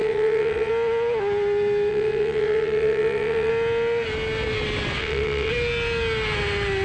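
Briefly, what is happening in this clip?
600cc race motorcycle engine at high revs, heard from on board: its pitch falls as the bike slows into corners and climbs again under acceleration, with a few quick jumps in pitch at gear changes. Wind rushes over the bike underneath.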